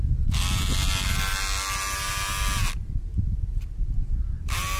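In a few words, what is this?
hair trimmer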